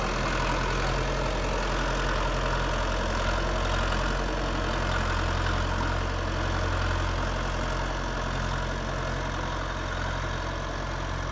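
YTO tractor's diesel engine running steadily as the blade tractor backs away, growing slightly fainter near the end.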